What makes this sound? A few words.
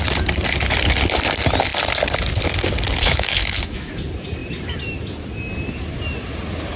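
snack wrapper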